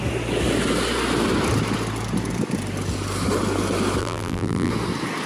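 Wind buffeting the microphone in a crackly rumble, over a steady hiss of surf.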